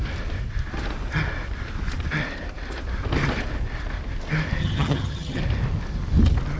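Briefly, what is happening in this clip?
Downhill mountain bike ridden fast down a rough trail, heard from a rider-mounted action camera: a constant rumble with many short knocks and rattles from the bike.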